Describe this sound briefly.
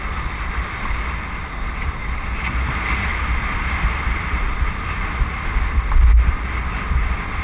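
Wind buffeting the microphone and road rumble from a camera riding on a moving bicycle in city traffic, steady throughout.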